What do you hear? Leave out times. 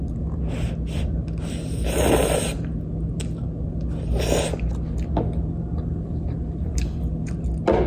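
Close-up eating sounds: quiet chewing and crunching of ponytail radish kimchi and noodles, with a few sharp clicks of wooden chopsticks against a paper noodle cup.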